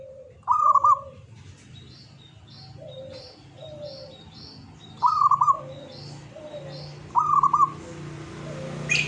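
Zebra dove (perkutut) cooing: three loud phrases of short ringing notes, with softer, lower coos between them.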